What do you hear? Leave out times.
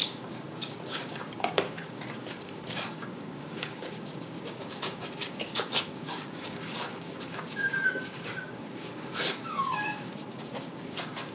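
Dog nosing at a wooden treat puzzle, pushing and lifting its pieces to get cookies out: scattered light wooden clicks and knocks at irregular intervals over a quiet background.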